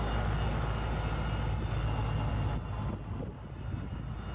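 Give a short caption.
Four-cylinder 5.0-litre Ford diesel engine of a 1998 Ford New Holland 6640SL tractor running steadily while the tractor drives.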